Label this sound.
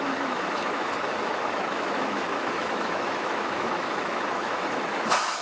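car horn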